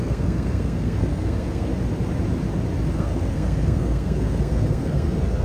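Water gushing from a fire hydrant that a car has knocked open, a steady rushing noise with no break.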